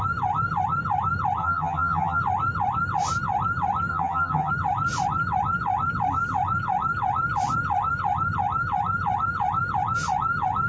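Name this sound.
ambulance siren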